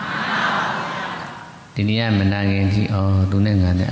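A long breath close to the microphone, a breathy hiss that fades away over about two seconds, then a man's voice resumes in a drawn-out, chant-like delivery.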